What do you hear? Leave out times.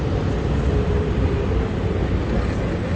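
A radio-controlled scale crawler driving on a dirt trail, its electric motor and gears whining steadily.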